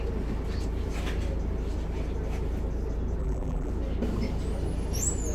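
A bus's diesel engine heard from on board, a steady low drone with road noise and light, scattered rattles.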